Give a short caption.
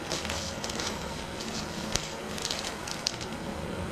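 Origami paper rustling and crinkling in small irregular ticks as fingers fold and press its layers, over a steady hiss.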